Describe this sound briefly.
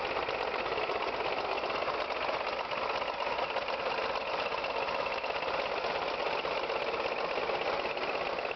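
Toyota 13B-T four-cylinder turbodiesel idling steadily with a diesel knock.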